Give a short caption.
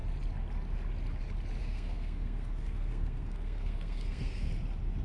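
Steady low rumble of ferry engines with water and wind noise.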